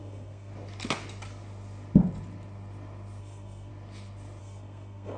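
Kitchen handling sounds at a mixing bowl: a sharp click about half a second in, a louder dull thump about a second later, and a faint knock near the end, over a steady low hum.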